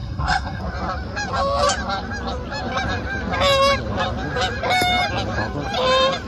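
A large flock of geese honking in flight: many overlapping calls, with several louder single honks standing out.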